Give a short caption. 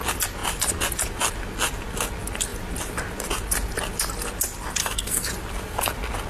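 Close-miked eating: biting and chewing fatty, sauce-covered meat, with many irregular wet mouth clicks over a steady low hum.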